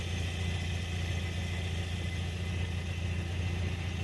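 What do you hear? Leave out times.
Two coupled Konstal 805Na tram cars running along the track at a distance: a steady low rumble.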